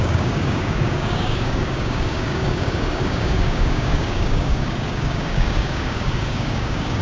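Street traffic: motor vehicles running past with a steady low rumble of engines and road noise.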